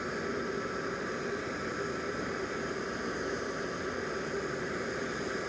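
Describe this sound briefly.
Airbus A320 jet engine running with a steady whine over a broad rush.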